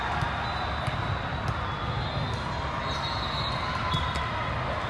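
Volleyball gym din: a steady background roar of the hall, with about five scattered sharp smacks of volleyballs being hit and bouncing on the court.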